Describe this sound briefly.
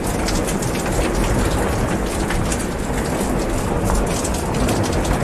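Steady heavy rain falling on surfaces, with many separate drop hits over a dense hiss.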